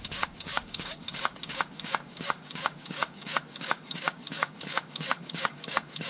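Hand pump of a cooling system pressure tester worked in quick, even strokes, about three a second, each stroke a short click and hiss. It is pressurising a Ford 6.0 diesel's cooling system through the degas reservoir cap, toward about 15 psi, to find a coolant leak.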